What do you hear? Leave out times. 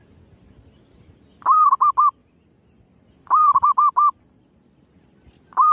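Zebra dove (perkutut) cooing.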